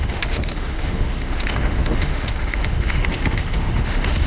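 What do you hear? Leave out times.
Mountain bike ridden over a dry dirt and stony trail: a continuous crackling rumble of tyres on dirt, with frequent clicks and knocks as the bike jolts over the ground.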